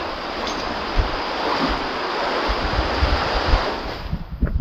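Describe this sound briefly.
Rushing floodwater in a river cave.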